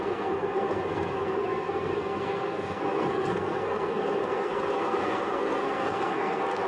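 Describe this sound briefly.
Steady road drone of a moving car heard from inside the cabin: tyre and engine noise picked up by the dashcam.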